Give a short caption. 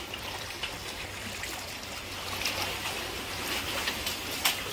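Calm sea water lapping and trickling against shore rocks.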